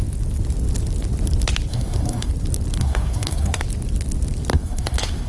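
Crackling fire: a steady low rumble with about ten irregular sharp pops and snaps.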